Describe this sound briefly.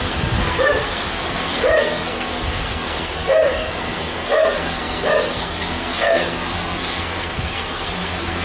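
A dog barking at a distance.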